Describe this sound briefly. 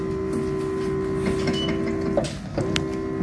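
RENPHO electric shiatsu foot massager running with feet in it.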